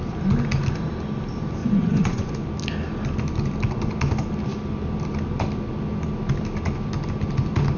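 Typing on a computer keyboard: irregular keystroke clicks, a few at a time with short pauses between.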